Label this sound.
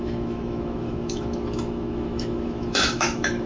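cutlery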